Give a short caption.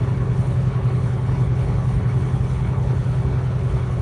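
Engine of a high-cabbed vehicle, likely a truck, running steadily as it rolls slowly along, heard from inside the cab as an even low drone.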